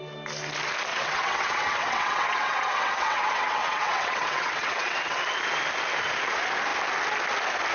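Theatre audience applauding, breaking out about half a second in as a held sung chord ends, with a few voices cheering in the clapping.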